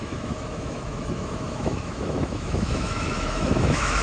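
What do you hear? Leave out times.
Motorbike ride through busy street traffic: engine and road noise, with wind rumbling in gusts on the microphone.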